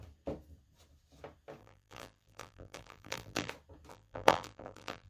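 Screwdriver clicking and scraping against the plastic back casing and stand hinge of an HP all-in-one desktop computer. It makes a run of irregular small clicks and knocks, with a louder knock about four seconds in and a sharp one at the very end.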